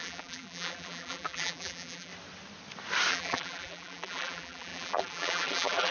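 Steel knife blade scraping and shaving bark off a birch log in a series of short rasping strokes, then a single sharp knock about five seconds in as the knife is set down on the logs.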